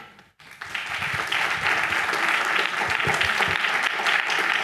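An audience applauding, the clapping starting about a second in.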